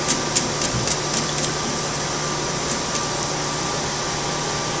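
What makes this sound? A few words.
plastic flakes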